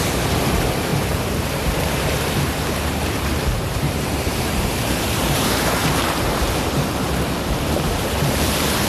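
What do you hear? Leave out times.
Small waves breaking and washing through shallow surf, steady throughout, with wind rumbling on the microphone.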